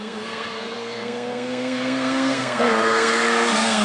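Peugeot 106 rally car's four-cylinder engine at full speed, approaching and getting louder, its note climbing steadily. About two-thirds of the way in the note breaks briefly, then comes back louder as the car draws close.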